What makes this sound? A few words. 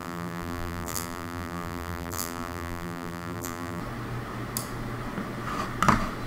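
computer mouse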